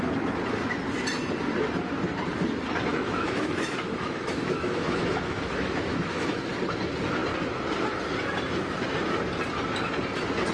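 Freight train of tank cars rolling slowly past: a steady, loud rumble of steel wheels on rail, with occasional sharp clicks and clanks.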